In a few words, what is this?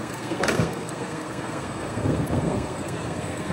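train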